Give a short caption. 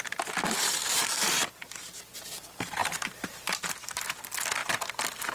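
Paper-faced cardboard backing tearing and peeling away from a clear plastic blister pack.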